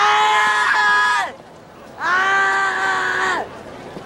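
A person's voice crying out in two long, held screams, each about a second and a half, with the pitch dropping at the end of each.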